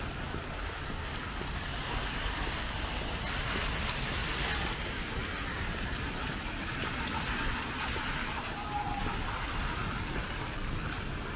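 Rainy city street sounds: steady rain and traffic noise on wet roads, with the tyre hiss of a passing vehicle swelling and fading about three and a half to eight and a half seconds in.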